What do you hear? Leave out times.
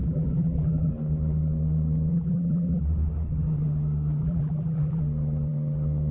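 Yamaha MT-09 three-cylinder engine pulling under steady throttle while riding.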